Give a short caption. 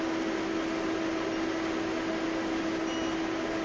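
Steady electrical hum inside a standing 71-619 tram car: one low, even tone over a constant noise from the car's running equipment.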